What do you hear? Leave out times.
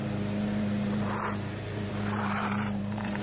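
A steady, low machine hum, like a motor running, holds one pitch throughout.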